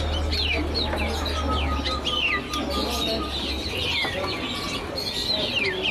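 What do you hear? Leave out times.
Many small caged songbirds chirping at once: a dense, overlapping chatter of short, quick, falling chirps.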